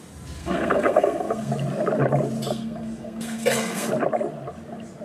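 Underwater splashing and bubbling from a film soundtrack, starting about half a second in, with brighter hissing surges about two and a half and three and a half seconds in.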